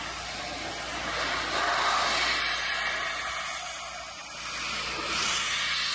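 Handheld forced-air blower used as a vehicle dryer, blowing a steady rush of air to drive rinse water off a golf cart's body panel. It swells louder about two seconds in and again near the end.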